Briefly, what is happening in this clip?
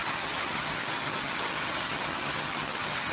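Heavy rain falling steadily, an even hiss that holds at one level with no break.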